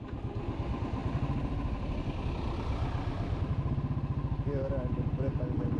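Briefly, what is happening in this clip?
Royal Enfield motorcycle engine running steadily while riding, rising and falling with the throttle.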